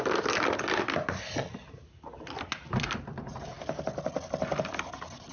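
Rapid clicking, knocking and rustling of objects being handled, loudest in the first second and a half, then fainter scratching.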